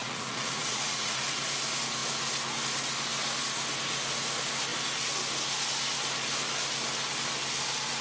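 Fire engine's motor running steadily to drive its pump for the hose streams: a constant drone with an even hiss over it.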